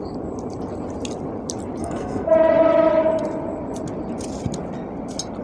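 A single horn blast, a steady pitched tone lasting a little over a second, starts suddenly about two seconds in and then fades. Under it and around it are soft clicks and smacks of someone chewing and eating by hand.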